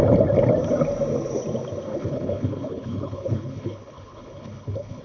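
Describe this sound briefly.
Scuba diver breathing through a regulator underwater.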